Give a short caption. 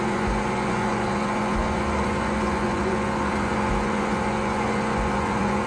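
High-pressure drain jetting machine running steadily under load as the jet hose is fed into a grease-clogged drain line.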